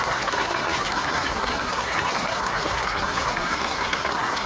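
Pot of curry conch boiling hard: a steady, dense bubbling with many small pops.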